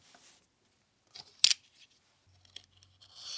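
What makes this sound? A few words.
craft knife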